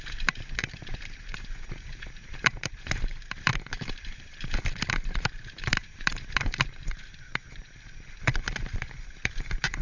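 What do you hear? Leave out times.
Mountain bike rattling and clattering as it rolls fast over a rocky dirt singletrack, with many irregular knocks from the frame and components and tyre noise on the dirt, over a steady low wind rumble on the microphone.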